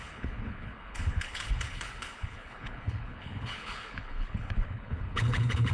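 Airsoft guns firing bursts of rapid shots: several strings of quick clicks, the loudest burst a little past halfway through.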